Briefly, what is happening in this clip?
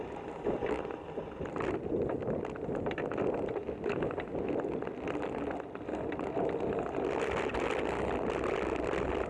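Road and wind noise of a bicycle riding along a city street, picked up by a camera mounted on the bike.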